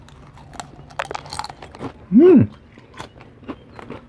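Crispy yam chips crunching as they are bitten and chewed, in quick irregular crackles. About halfway through, the eater gives a short hum that rises and then falls, the loudest sound.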